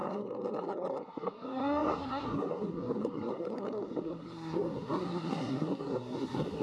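Sport motorcycle with an aftermarket exhaust accelerating toward the listener from a distance, its engine pitch rising about one and a half seconds in, then running on more steadily as it comes closer.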